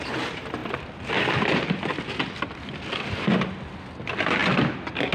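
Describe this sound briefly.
Rubbish being rummaged through: plastic bags and wrappers rustling and crinkling in several irregular bursts.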